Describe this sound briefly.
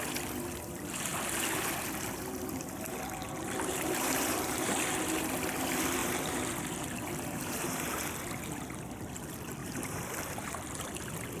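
Wind and water lapping, over the distant rolling rumble of a freight train of covered hopper cars crossing a steel truss bridge.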